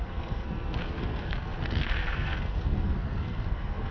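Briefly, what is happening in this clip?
Wind buffeting the microphone of a moving camera, a steady heavy rumble with a few brief louder hisses.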